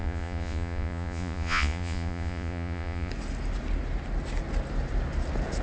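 Soft crunching and rustling as dogs and feet move about in snow, over a low steady rumble, with one brief sharp rustle about one and a half seconds in.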